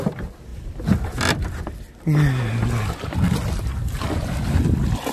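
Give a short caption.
Men's short excited shouts over water and wind noise in a small wooden fishing boat.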